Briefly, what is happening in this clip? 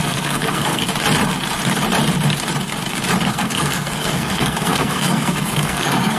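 Steady rain falling on a car, a dense even wash of drop hits with a few louder single drops now and then.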